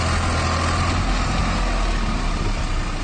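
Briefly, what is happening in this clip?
Two diesel tractor engines, a Swaraj 744 FE and a Mahindra Arjun Ultra-1 555 DI, running steadily during a tow out of deep mud.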